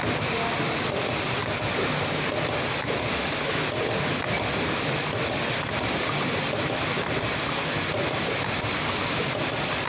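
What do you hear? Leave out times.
Automatic eyedrop bottle packing line running: a continuous, even mechanical noise from the conveyor, vibratory bowl feeder and rotary plug-pressing station, with indistinct voices in the background.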